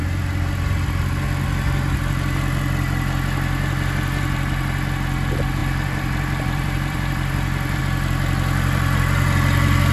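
2011 Mercedes-Benz SLS AMG's 6.2-litre naturally aspirated V8 idling steadily, heard close over the open engine bay, growing a little louder near the end.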